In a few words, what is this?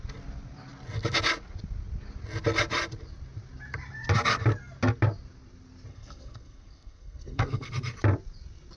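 scraping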